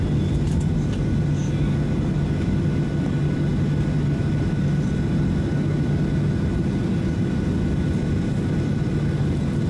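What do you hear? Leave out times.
Airliner cabin noise on approach: the steady drone of the wing-mounted turbofan engines and rushing airflow, with a constant low hum and a faint high whine.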